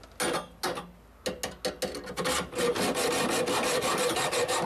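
Saw cutting through a copper water pipe: a few separate rasping strokes, then fast continuous sawing for about four seconds that stops just before the end as the cut goes through.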